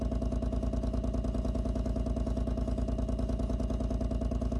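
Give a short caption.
Pump running steadily, a loud continuous hum with a fast, even pulse, heard close up from a microphone inside its enclosure.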